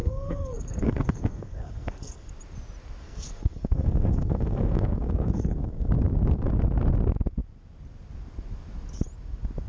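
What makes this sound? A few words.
wind noise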